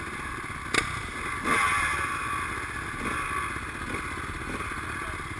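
Four-stroke Honda CRF dirt bike engines idling, with a few short throttle blips and a sharp click about half a second in.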